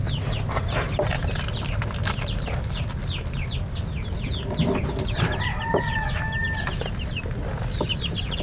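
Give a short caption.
Chickens clucking.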